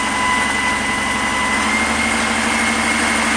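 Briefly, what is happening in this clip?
Diesel railcar pulling into a station and stopping.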